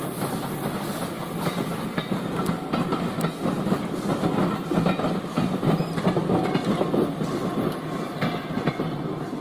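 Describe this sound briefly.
Steam tank locomotive approaching and passing with hissing steam.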